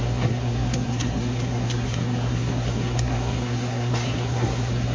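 Steady low mechanical hum of workshop machinery, with a few faint metal clicks from the valve spring compressor being worked on the aluminium cylinder head.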